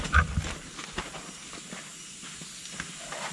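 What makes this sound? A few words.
footsteps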